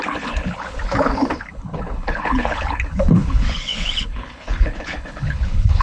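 Water splashing and lapping against a fishing boat's hull, over an irregular low rumble, with one sharper knock about three seconds in.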